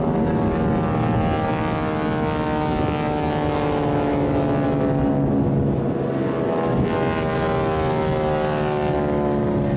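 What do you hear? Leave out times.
Several propeller airplanes flying over in formation, their engines droning loudly together. The pitch slowly sags as they pass.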